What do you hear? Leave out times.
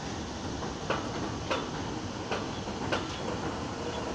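New York City subway train rolling past on an elevated track: a steady rumble with sharp clacks of its wheels over rail joints, coming in three pairs.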